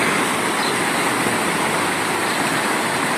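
Muddy floodwater from an overflowing stream rushing over a road, a steady, unbroken rushing noise.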